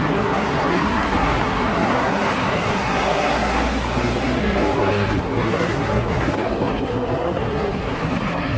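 Wind rushing over the microphone on a moving motorbike, with the bike's engine running underneath and its pitch drifting up and down a little.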